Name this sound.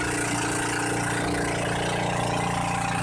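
boat engine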